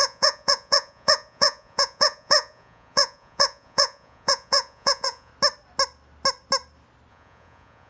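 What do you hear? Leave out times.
Yellow rubber screaming-chicken toy squeezed again and again.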